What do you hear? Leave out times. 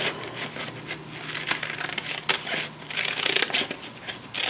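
Craft scissors snipping through stiff card paper in a run of short, irregular cuts, with the paper rustling as it is turned between snips.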